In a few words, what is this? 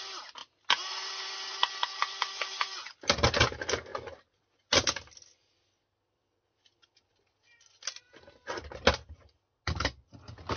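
electric drill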